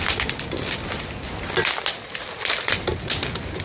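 Footsteps in dry leaf litter and twigs on the forest floor, making irregular, sharp crackles and crunches.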